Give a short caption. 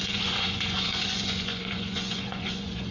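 Plastic flying disc spinning on a still fingertip in a rim delay, the inside of the rim rubbing on the fingernail with a dry hiss that fades as the spin dies away. The disc is pivoting around the finger rather than holding still.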